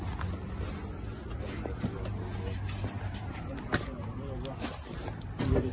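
A low steady rumble with faint voices in the background and a couple of short clicks.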